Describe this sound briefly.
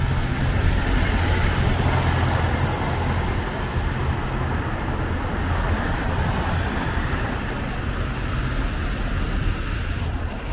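City street traffic.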